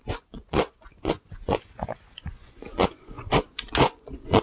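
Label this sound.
chewing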